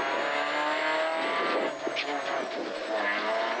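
Ford Fiesta's 1.6-litre four-cylinder rally engine, heard from inside the cabin, pulling hard with rising revs. About halfway through the revs drop as the driver lifts off for a corner.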